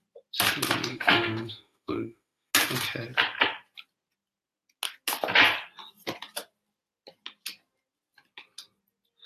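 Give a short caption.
A tarot deck being shuffled by hand before cards are drawn.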